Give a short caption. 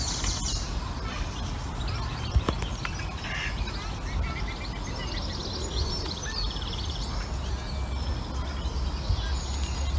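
Small birds chirping faintly in the background over a low steady outdoor rumble.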